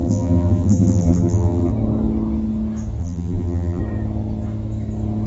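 A steady low mechanical hum, with short high bird chirps here and there.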